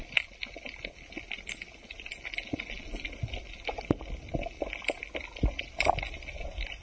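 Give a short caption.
Underwater sound during a free-dive over a coral reef.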